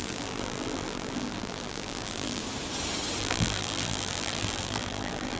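Steady low outdoor background rumble, with one sharp click about three and a half seconds in.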